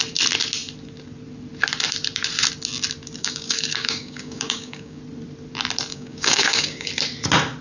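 Thin plastic bag crinkling in several short, irregular bursts as a mini handheld heat sealer is clamped and slid along its edge.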